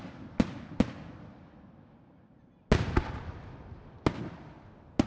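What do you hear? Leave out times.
Aerial firework shells bursting in quick succession.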